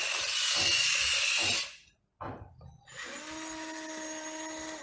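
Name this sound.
toy excavator motor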